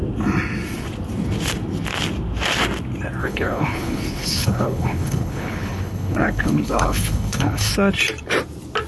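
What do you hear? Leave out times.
Small metal clicks and scrapes of a screwdriver prying at a brake pad wear sensor's plug and clip on a brake caliper, irregular sharp ticks over steady background noise.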